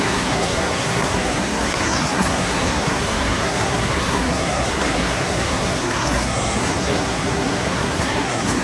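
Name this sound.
bird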